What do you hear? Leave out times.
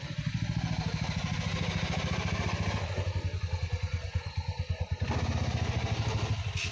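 Small motorcycle engine running at low speed, its exhaust pulsing in a steady low rhythm as it comes along the path.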